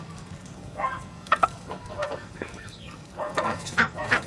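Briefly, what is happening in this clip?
Several chickens clucking and squawking over one another in short, bending calls, with scattered sharp clicks among them.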